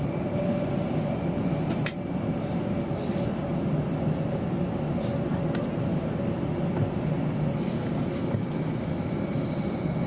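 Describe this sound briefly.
Steady running noise inside a Tokaido Shinkansen passenger car at speed: a low rumble from the wheels and track with a faint hum.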